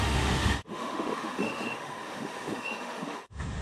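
Garbage truck's engine running close by, cut off abruptly under a second in. Quieter outdoor noise follows, with three short faint high beeps.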